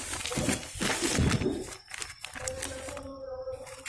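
Plastic courier mailer bag rustling and crinkling as it is cut open with scissors and handled, loudest about a second in, then quieter handling.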